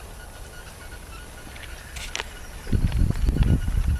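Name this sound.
wind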